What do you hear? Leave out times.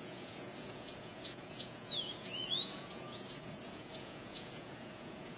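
Sanhaço-azul tanager singing.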